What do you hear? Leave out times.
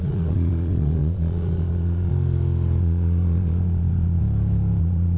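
A 2006 Ducati Monster 620's air-cooled L-twin engine running on the move, its pitch rising and falling as it accelerates and shifts.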